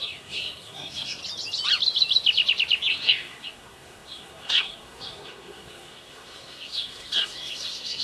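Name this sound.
songbird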